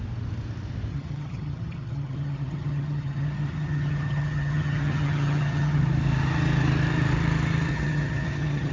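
A motor vehicle's engine running steadily, growing louder from about two and a half seconds in and staying loud through the rest.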